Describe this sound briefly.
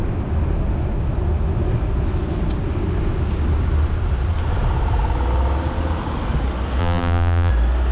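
Street traffic heard while cycling through city streets: cars going by over a steady low rumble of wind on the microphone.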